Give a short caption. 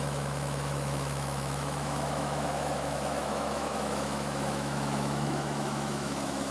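Mahindra tractor's engine running steadily as it drives cage wheels through puddled paddy mud.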